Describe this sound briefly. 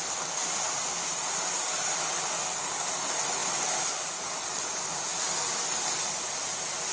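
Tandulja (amaranth) greens with sliced garlic sizzling steadily in hot oil in a kadhai, stirred with a wooden spatula, as the water from the greens cooks off.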